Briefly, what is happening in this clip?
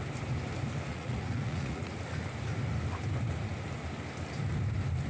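Steady rain falling, an even hiss, with low rumbles swelling and fading several times.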